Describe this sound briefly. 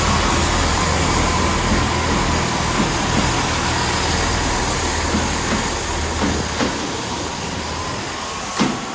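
A diesel passenger train pulls away from the platform.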